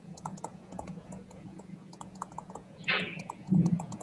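Light, irregular clicks and taps of a stylus writing on a tablet screen. A short hiss comes about three seconds in, and a soft low thump, the loudest sound, comes just before the end.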